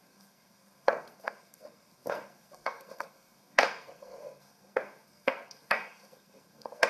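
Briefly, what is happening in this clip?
Puppy gnawing on a dried hoof chew, with irregular hard clacks and scraping as the hoof knocks against the wooden floor and her teeth work at it.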